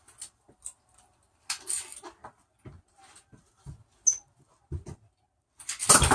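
Light clicks and knocks of Nerf blasters and foam darts being handled, then about six seconds in a loud short burst, a Nerf blaster firing. A brief pitched sound follows at the very end.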